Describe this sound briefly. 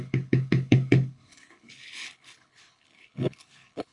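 Gloved hands handling and rubbing a rusty steel putty knife on a rubber work mat, making short scattered scrapes and rustles.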